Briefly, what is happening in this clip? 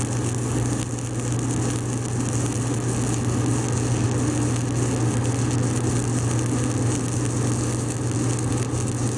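Stick-welding arc laying hardfacing beads on a steel wear plate with tubular hardfacing rods at about 120 amps: an even crackling sizzle over a steady low hum.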